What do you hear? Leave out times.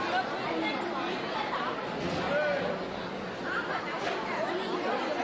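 Crowd of devotees talking and calling out at once: a steady babble of many overlapping voices.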